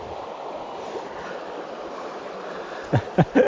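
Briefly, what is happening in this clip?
Steady rush of running creek water.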